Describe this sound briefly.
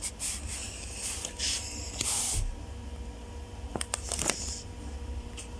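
Paper bus timetable leaflets rustling and sliding as they are handled, in short bursts.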